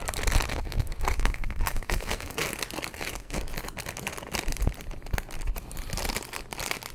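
Clear plastic wrapper on a pack of game cards crinkling loudly in the hands as it is worked open.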